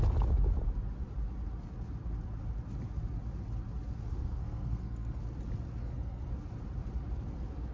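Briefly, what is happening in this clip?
Steady low rumble of a car's road and engine noise heard from inside the cabin.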